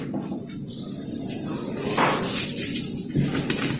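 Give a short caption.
Water splashing and dripping as slices of white bread are dipped in a bowl of water and squeezed out by hand, with a few light knocks of dishes.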